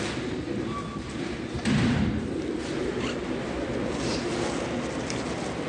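Steady background noise of a large indoor room, with one sharp thump about one and a half seconds in.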